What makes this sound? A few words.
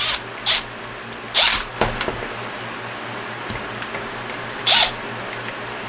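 impact driver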